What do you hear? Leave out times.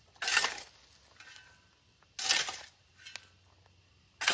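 Steel shovel scraping into gravelly soil and throwing it into a post hole to backfill around a wooden pole.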